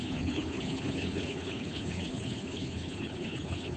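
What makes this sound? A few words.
dump truck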